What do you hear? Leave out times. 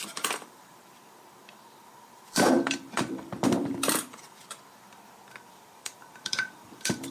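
Irregular sharp clicks, knocks and scrapes of a screwdriver and gloved fingers prying shims out from between the glued magnets of a cast flywheel lying on a sheet-metal bench.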